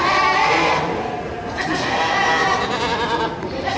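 Angora goats bleating: long, wavering calls, the strongest in the first two seconds, with more bleating after.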